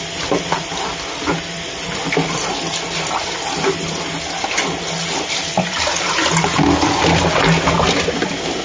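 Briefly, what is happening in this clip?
Kitchen tap running steadily into a stainless steel sink while plastic food containers are rinsed under it, with scattered knocks and clatters of plastic against the sink.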